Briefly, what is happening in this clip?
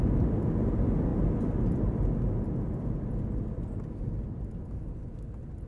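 Airbus A321 cabin noise on the landing rollout.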